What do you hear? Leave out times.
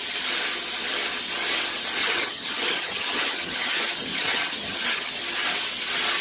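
Sandblast cabinet's blast gun spraying 80-grit aluminum oxide at 80 PSI onto a PVD-coated gun barrel.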